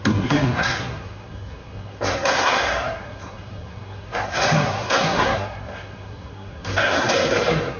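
Kitchen utensils, dishes and containers being handled and put away on a counter, clattering in four bursts of about a second each, over a steady low hum.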